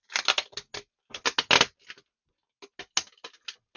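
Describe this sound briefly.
An Acrylite acrylic frame sheet being handled and its plastic protective film peeled off.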